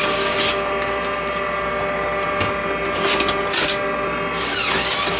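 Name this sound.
floppy drive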